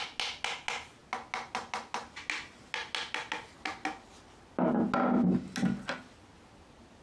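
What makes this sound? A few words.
hammer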